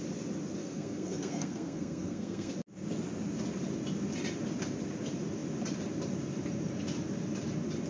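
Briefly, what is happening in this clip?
Gas burner running steadily under a large wok of boiling pork gravy, a low rumbling noise, with a few faint light clicks.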